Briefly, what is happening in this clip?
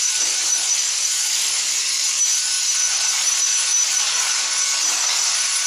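Dyson stick vacuum cleaner running with a steady high-pitched whine.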